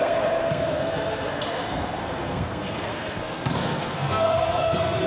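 Volleyball rally in an echoing sports hall: a few sharp slaps of hands on the ball, including a hard hit about three-quarters of the way through, and sneakers squeaking on the court floor, over a steady hubbub of players' and spectators' voices with a shout near the end.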